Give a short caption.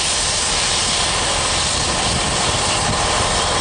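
GWR 5101 class 'Large Prairie' 2-6-2T steam locomotive moving slowly with its cylinder drain cocks open, giving a loud, steady hiss of escaping steam over a low rumble.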